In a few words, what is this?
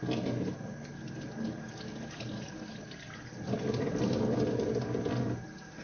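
water tap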